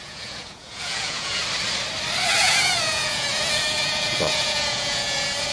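Hubsan X4 H107C micro quadcopter's four brushed motors and propellers whining, growing louder about a second in as it comes close. The pitch rises briefly, then falls and holds steady as the motor speed settles.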